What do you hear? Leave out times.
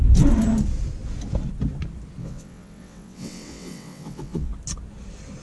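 A keyring jangling at the ignition as the key is worked back and forth, with low thuds and handling knocks. The engine does not run.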